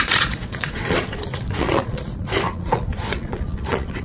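Cardboard box and plastic-wrapped clock-kit parts rustling and rubbing as they are pushed back into the box. A loud crinkle comes just after the start, followed by scattered lighter rustles and clicks.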